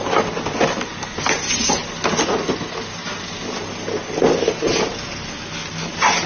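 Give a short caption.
Cardboard gift box being handled: scraping, rustling and light knocks as it is slid about, opened and turned over.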